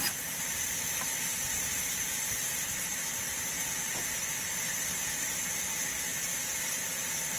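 Large vertical band saw running steadily with an even, high hiss, with one sharp click just after the start.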